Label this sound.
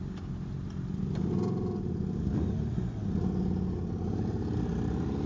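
motorcycle engine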